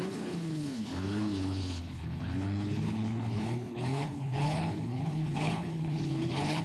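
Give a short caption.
Several compact cars' engines revving hard and changing pitch at the same time as the cars drive and ram one another in a demolition derby.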